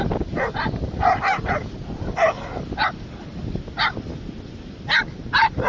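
Dogs barking and yipping in short, separate calls while they play together as a pack, about a dozen calls in all, with several coming close together near the end.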